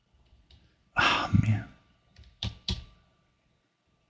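A man's breathy sigh into a close microphone about a second in, followed a moment later by two short clicks.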